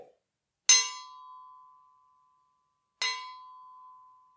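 Buddhist bowl bell (rin) struck twice, a little over two seconds apart. Each strike rings on as a clear, steady tone that slowly fades. It is sounded between sections of the chanting in the sutra service.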